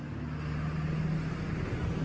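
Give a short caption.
Small engine of a motorized bicycle running while riding.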